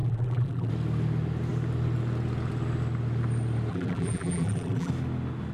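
Lamborghini Huracán's V10 engine running steadily at low revs with a deep, even rumble as the car creeps out at walking pace, fading away near the end.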